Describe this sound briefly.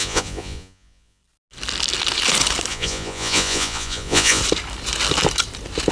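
Deer tearing and chewing grass stalks.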